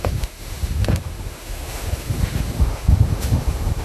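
Wind rumbling on a phone microphone, uneven and low, with a few faint knocks.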